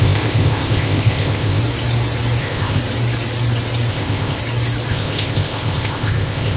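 Tap water running into a stainless steel sink through a wire-mesh strainer of raw shrimp being rinsed, with a steady low hum underneath.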